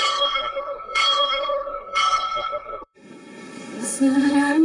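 A bell struck three times, about a second apart, each strike ringing on until the next. The ringing cuts off abruptly after the third. Near the end a woman starts singing a Malayalam prayer to God into a microphone.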